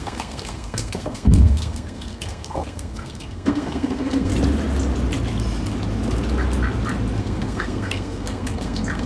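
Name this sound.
dripping water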